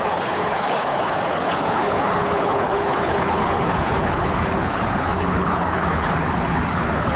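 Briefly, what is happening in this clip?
A motor vehicle engine running steadily with a low hum, over road traffic noise.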